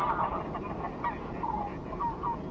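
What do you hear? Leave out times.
Greylag goose honking calls.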